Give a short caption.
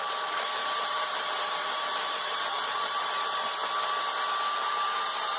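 Corded electric chainsaw cutting through a log.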